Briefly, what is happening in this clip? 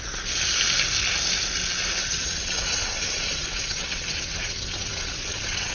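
Water spraying from a pistol-grip garden hose nozzle onto potted trees, a steady hiss.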